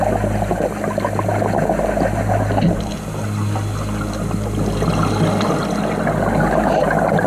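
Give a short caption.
Scuba regulator exhaust bubbles gurgling and crackling underwater in two long exhalation bursts.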